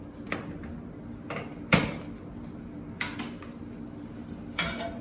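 Several sharp clicks as a gas stove burner is lit with a handheld spark lighter; the loudest click comes about two seconds in. A steady low hum runs underneath.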